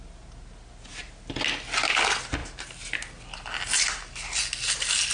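Plastic blister pack of coin-cell batteries being pried and torn open: a run of crinkling with sharp snaps, starting about a second in.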